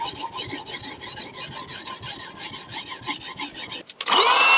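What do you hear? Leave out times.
CBN sharpening stone on a KosiM guided-rod sharpener stroked rapidly back and forth along a VG-10 kitchen knife's edge, a steady rasping.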